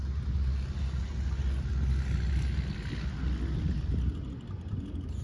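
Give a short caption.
Scale RC crawler's electric motor and gears whining, the pitch rising and falling in short pushes as the throttle is worked over wooden planks.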